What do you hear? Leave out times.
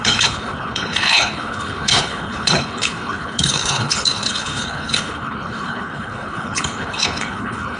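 Metal fork and spoon clinking and scraping on a ceramic plate while eating, in sharp irregular clicks, a few of them ringing briefly. A steady low hum runs underneath.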